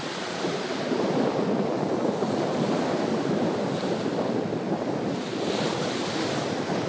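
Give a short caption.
Small sea waves breaking and washing up a sandy beach.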